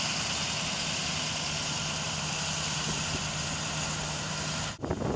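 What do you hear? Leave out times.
Ford F550 bucket truck's engine idling while the Versalift aerial boom raises the bucket.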